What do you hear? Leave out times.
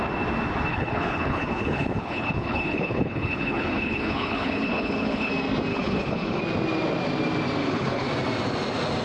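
Boeing 747 freighter climbing out overhead after takeoff: a loud, steady rush of four jet engines with a high whine, and the whine and the lower tones slowly fall in pitch as the jet passes over.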